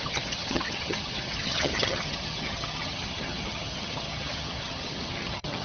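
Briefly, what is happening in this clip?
Steady trickle of running water, with a few soft clicks and cuts as green bell peppers are cored with a knife.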